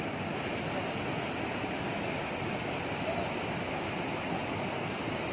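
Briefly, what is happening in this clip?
Waterfall cascading over a wide rock face into rapids: a steady, even rush of water.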